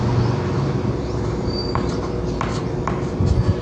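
Three sharp clicks about half a second apart in the second half, over a faint steady hum and low room noise.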